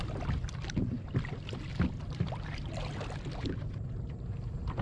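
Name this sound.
water splashing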